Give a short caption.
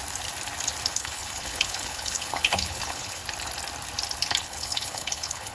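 Spring rolls deep-frying in a small saucepan of hot oil during their first fry: a steady bubbling sizzle with many sharp crackles and pops spattering through it.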